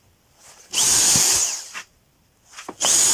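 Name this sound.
drill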